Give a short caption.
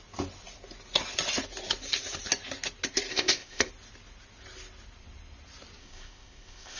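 Hands handling a safety razor's hinged plastic case and its cardboard box.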